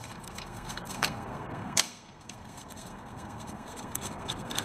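Light metallic clicks and clinks of small steel valve-body bolts being handled and set aside, with one sharper click about one and a half seconds in.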